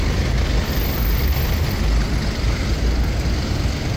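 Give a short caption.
Steady city street traffic noise from cars, a continuous hum with a low rumble underneath.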